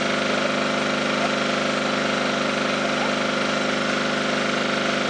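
Fire-brigade pump engine running steadily at a constant speed, supplying water to the hose lines.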